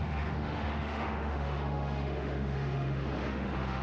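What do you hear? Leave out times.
Four Allison T56 turboprop engines of a JASDF C-130H Hercules running at high power as it climbs out low: a steady, loud propeller drone with a deep hum underneath.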